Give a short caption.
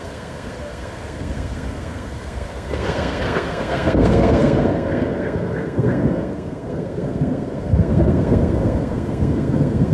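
Thunder over steady heavy rain.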